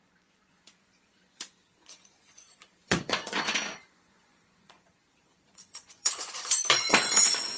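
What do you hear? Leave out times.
Metal cutlery clattering and ringing as a Moluccan cockatoo pulls spoons and forks from a dishwasher's silverware basket and throws them onto a hard floor.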